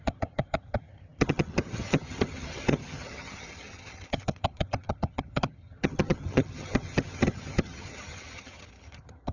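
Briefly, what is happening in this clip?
A 520-shot fireworks cake firing in volleys: each is a rapid string of sharp shots with deep thuds.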